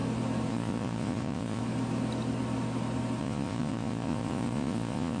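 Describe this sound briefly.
Steady low hum with a faint even hiss, unchanging throughout: room background noise.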